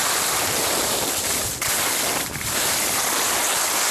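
Steady rushing noise of skiing downhill, heard from a camera worn by the skier: wind buffeting the microphone and skis hissing and scraping over chopped-up piste snow, with two brief dips around the middle.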